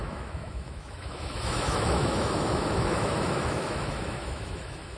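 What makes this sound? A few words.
ocean waves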